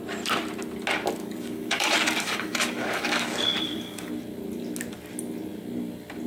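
Hands handling small pieces of egg on a sheet of paper over a turtle's water tub: light rustling and scattered taps, busiest about two seconds in, over a steady low hum.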